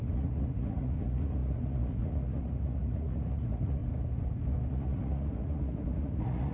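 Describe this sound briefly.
Dirt late model race car's V8 engine running, heard from inside the cockpit.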